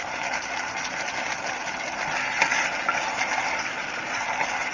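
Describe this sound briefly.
Cabbage, tomato and canned sardines in tomato sauce sizzling in a hot pan, gradually quieter, while a spoon stirs them with a few sharp knocks against the pan.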